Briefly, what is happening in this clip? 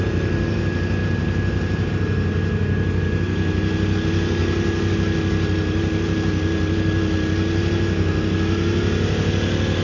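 Quad (ATV) engine running steadily while under way.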